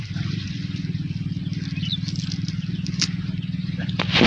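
A cast net rustles as it is handled on the grass, with a short loud burst about four seconds in, over a steady low drone with a fast even pulse.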